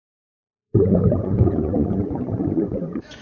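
After about a second of silence, loud close-up chewing and munching of a mouthful of chicken-finger sandwich with fries, lasting about two seconds and cut off abruptly, followed by faint room tone.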